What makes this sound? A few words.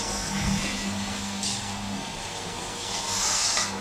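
potter's wheel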